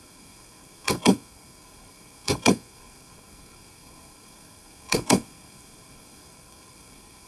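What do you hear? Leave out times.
Computer mouse clicks.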